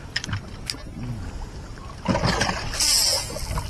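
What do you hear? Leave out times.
A rod-and-reel cast from a fishing boat.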